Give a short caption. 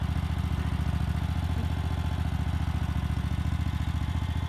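Small tractor-loader-backhoe's engine idling steadily, an even low run of firing pulses with no revving.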